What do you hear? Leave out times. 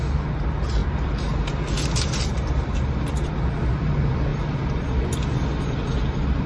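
Steady low hum of a car's interior, with a few brief soft crackles of food wrappers being handled and eating noises.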